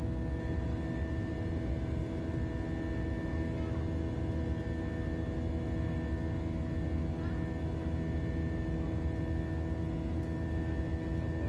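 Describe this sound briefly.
Airliner cabin noise in flight: a steady low rumble with several constant engine tones over it.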